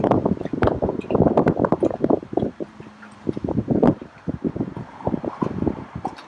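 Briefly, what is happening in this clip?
Gusty wind buffeting the microphone in irregular rumbles, with scattered knocks and handling bumps.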